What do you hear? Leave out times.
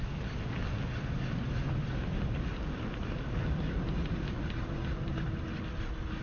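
Steady wind rush on a moving camera's microphone, heaviest in the low end.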